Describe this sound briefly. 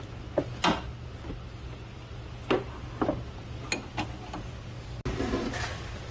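Open-end wrench clinking against a power steering line fitting as it is re-seated and turned a little at a time: several sharp metal clicks.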